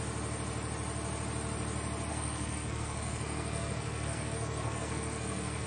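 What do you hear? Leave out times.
Hydraulic power unit of a scrap car shell baler running with a steady drone as its grab crane handles a car shell.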